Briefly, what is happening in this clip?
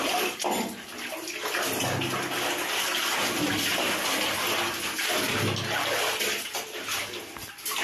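Soapy water sloshing and splashing in a plastic tub as clothes are scrubbed and squeezed by hand.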